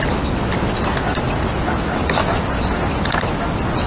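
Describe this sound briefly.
Hand caulking gun clicking and ticking at irregular intervals as its trigger is squeezed to push out a bead of roofing tar along the edge of a plastic septic tank riser.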